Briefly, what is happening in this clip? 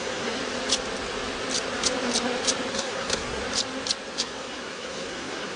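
Honeybee colony buzzing steadily around an opened hive.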